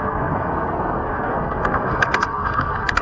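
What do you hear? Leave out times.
Steady rush of wind over the microphone and fat tires rolling on asphalt while riding an e-bike.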